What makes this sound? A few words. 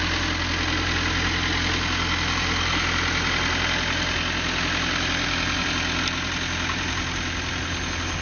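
skid steer engine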